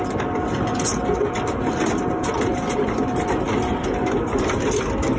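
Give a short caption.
Sugar gliders moving about their wire cage: a steady scatter of small clicks and scratches.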